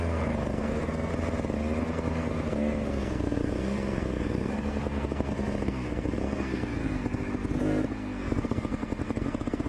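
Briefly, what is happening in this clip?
Trials motorcycle engine at low revs, blipped again and again in short bursts of throttle while picking through a tight obstacle section.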